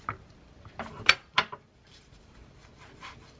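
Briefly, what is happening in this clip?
Knife cutting a block of butter into sticks and cubes on a wooden cutting board: scattered taps and knocks of the blade on the wood at irregular intervals, with a few short rustling spells from the butter's wrapper.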